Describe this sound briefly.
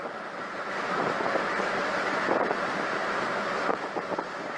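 Cabin noise inside a moving Scania OmniCity (CN94UB) single-deck bus: the engine and road noise run steadily under constant loose rattling and knocking from the body and fittings.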